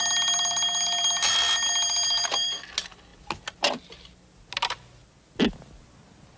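Alarm clock bell ringing steadily, cutting off a little under two and a half seconds in. It is followed by a few scattered mechanical clicks and knocks, the loudest a single sharp knock near the end.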